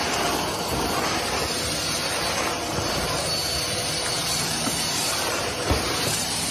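Vacuum cleaner running steadily: a constant rushing hiss with a faint high motor whine.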